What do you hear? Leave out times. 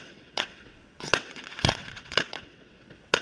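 Aerial fireworks display: shells bursting with sharp bangs.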